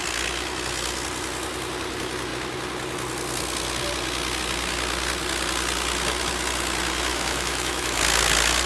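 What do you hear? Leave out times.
Crawler bulldozer's diesel engine running steadily as the dozer pushes soil and brush.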